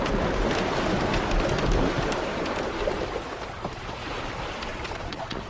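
Steady rushing and splashing water with scattered sharp ticks and drips through it.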